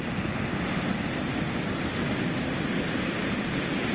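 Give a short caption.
Ocean surf breaking steadily, with wind on the microphone.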